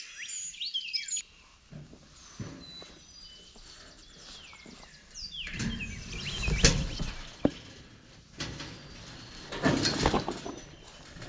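A person climbing over a woven-wire fence: clothing and gear rustle, and the wire creaks and knocks, with two louder bouts of scraping and thumps about six and ten seconds in and a sharp click between them. Songbirds give short, downward-sliding chirps.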